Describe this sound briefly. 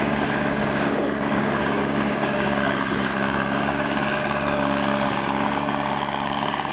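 Massey Ferguson 185 tractor's four-cylinder diesel engine running steadily under load while driving a rotary tiller through a flooded paddy.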